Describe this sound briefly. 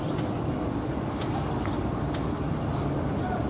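Diesel-electric locomotive idling, a steady low rumble, with insects keeping up a steady high-pitched buzz over it.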